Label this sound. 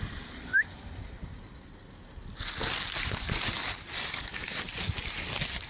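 rustling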